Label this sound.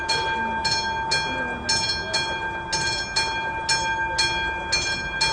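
level crossing bell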